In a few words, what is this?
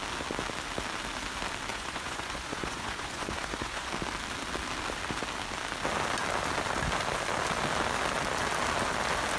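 rain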